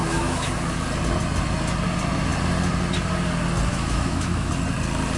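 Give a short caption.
Two-cylinder Kohler engine of a zero-turn ride-on mower running steadily at working speed while the mower cuts through tall grass and brush.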